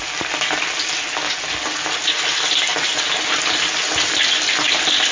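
Tapioca-starch-coated mackerel frying in hot oil: a steady sizzle full of small crackles and pops, growing a little louder about two seconds in.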